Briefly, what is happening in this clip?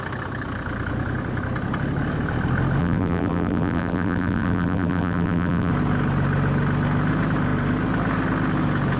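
Mercedes G300's engine running at low speed, heard from inside the cabin.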